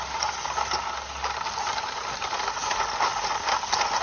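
A plastic toy sports car pushed by hand over grass, with faint rustles and a few light clicks, over a steady background hiss.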